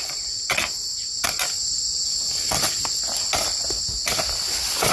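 Hoe striking soil and grass roots in irregular strokes, a sharp knock roughly once a second, over a steady high chirring of insects.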